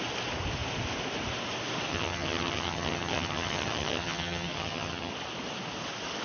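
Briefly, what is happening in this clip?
Steady wash of small sea waves breaking over rocks and shallow water, with a few brief low wind buffets on the microphone.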